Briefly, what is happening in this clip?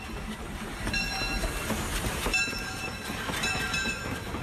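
Steam locomotive Robert Dollar #3 approaching with a bell ringing at a steady pace.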